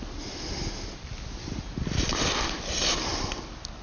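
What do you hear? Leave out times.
Breath noises close to a clip-on microphone.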